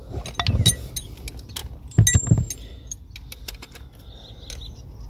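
Metal hand tools clinking and knocking as a socket extension bar is picked up and fitted, with one sharp ringing metallic clink a little after one and a half seconds in.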